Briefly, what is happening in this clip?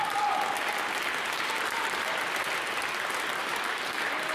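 Concert hall audience applauding steadily, a dense even patter of many hands clapping.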